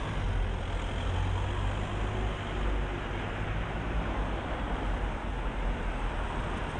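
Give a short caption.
City street traffic.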